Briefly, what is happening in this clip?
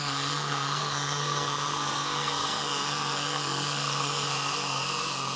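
Modified farm pulling tractor engines running at full throttle under heavy load while pulling the weight sled.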